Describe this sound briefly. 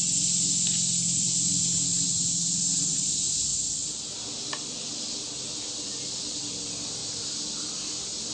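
Woodland insects droning steadily in a high, even hiss, with a few light clicks of knife and fork on a skillet.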